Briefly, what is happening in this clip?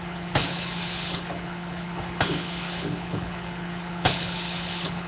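Automatic tool changer of a Mazak VCC-5X 20K machining centre cycling: the disc tool magazine's drive runs in spells as it indexes the tool pockets round, with a rhythmic rattle while it turns.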